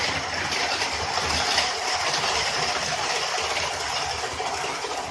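HO scale model train running on sectional track, a steady rolling noise from the wheels and locomotive motor.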